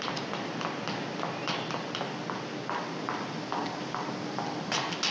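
Footsteps of shoes tapping down hard stairs in a stairwell, about two steps a second, with two louder steps near the end, over steady film-soundtrack hiss.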